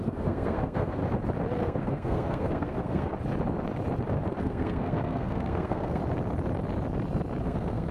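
Steady wind rushing over the microphone of a camera on a motorcycle moving at road speed, a dense low rumble of wind and road noise.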